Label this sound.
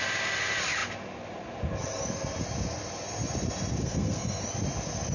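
model excavator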